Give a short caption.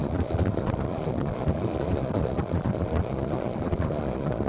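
Moving passenger train heard from inside the carriage: a steady rumble and rattle of wheels on track.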